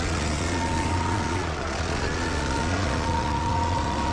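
Cordless leaf blower blowing dust off a combine harvester: its motor whine climbs, dips briefly a little under two seconds in, then climbs back and holds steady. A steady low hum runs underneath.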